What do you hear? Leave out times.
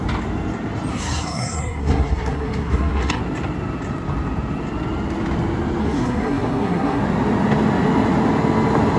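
Autocar ACX front-loader garbage truck with compressed natural gas power running at idle, with a steady hydraulic whine. Trash carts bang against the container on the forks several times as a worker empties them by hand.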